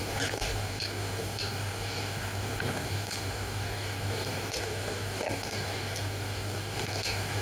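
Scattered light clicks and taps, irregular and spaced out, the sharpest about four and a half seconds in, over a faint steady low hum.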